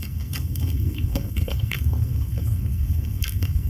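A person chewing a bite of ripe fig, with small soft clicks scattered all through it over a low, steady rumble.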